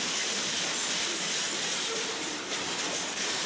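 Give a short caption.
Flatcars of a loaded welded-rail train rolling past close by: a steady, unbroken noise of steel wheels running on the track.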